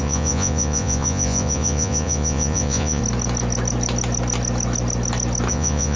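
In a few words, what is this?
chirping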